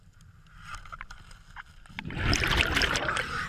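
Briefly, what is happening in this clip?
Scuba diver breathing through a regulator underwater.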